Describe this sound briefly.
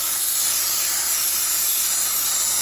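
Small bench belt sander running with an oak hatchet handle held against the belt, a steady grinding.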